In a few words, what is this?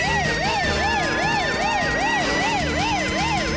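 siren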